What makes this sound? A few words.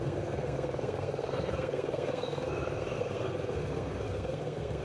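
motorcycle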